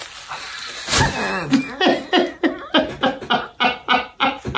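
A woman laughing: a run of short, rhythmic bursts of laughter, about three a second, starting about two seconds in.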